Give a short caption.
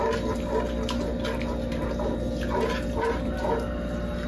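Thick chipotle salsa simmering in a clay cazuela, its bubbles popping now and then.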